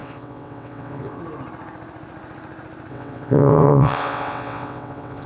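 A man's short voiced sigh about three and a half seconds in, trailing off into an exhaled breath, over a faint steady low hum.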